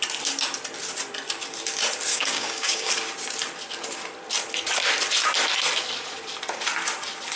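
Aluminium foil of an underfloor heating mat and its tape crinkling and rustling under the hands as the heating cable is pressed into foam insulation board: a run of short, irregular crackles, loudest a little past the middle.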